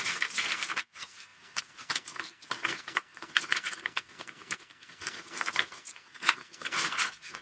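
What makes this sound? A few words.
spray can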